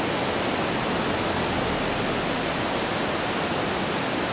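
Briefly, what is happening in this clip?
River whitewater churning through a narrow rock gorge: a steady, unbroken rush of water.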